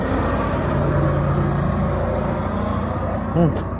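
Steady engine hum and noise from a running motor vehicle, beginning abruptly just after the start, with a short voice call near the end.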